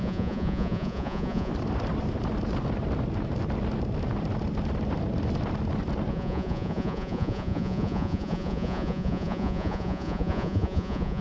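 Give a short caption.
Wind buffeting the microphone on a boat underway, over the steady drone of its outboard engine.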